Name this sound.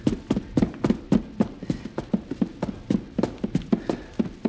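footsteps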